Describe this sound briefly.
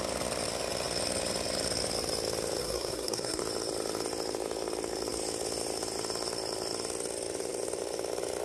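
Small two-stroke engines on a homemade motorized bicycle running at a steady high speed.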